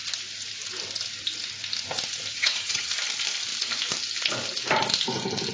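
Sliced onion sizzling in hot cooking oil in a frying pan, a steady crackle dotted with sharper pops.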